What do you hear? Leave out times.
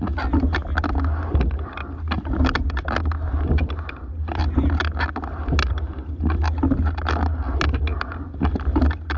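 Racing single scull under way: water rushing along the hull over a steady low rumble, with knocks and clicks from the oars and sliding seat.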